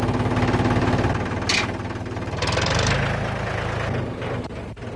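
An engine idling steadily with an even low throb.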